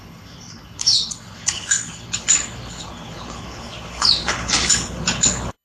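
Short, high-pitched chirps and squeaks come in two clusters, one about a second in and another about four seconds in. The sound cuts off abruptly near the end.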